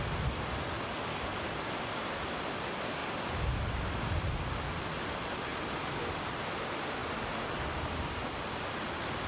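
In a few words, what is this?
rain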